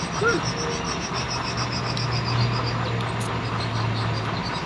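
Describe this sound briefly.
Outdoor ambience of insects chirping in fast pulsed trills.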